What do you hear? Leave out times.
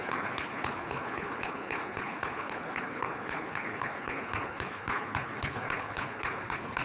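Standing ovation: a roomful of people applauding steadily.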